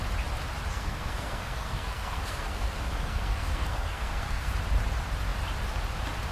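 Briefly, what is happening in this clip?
Steady rain falling: an even hiss with a low rumble beneath it and faint, scattered drop ticks.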